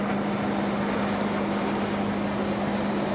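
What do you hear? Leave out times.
A boat engine running steadily under way, a constant low hum over a dense rush of wind and water noise; the schooner is motoring with its sails furled.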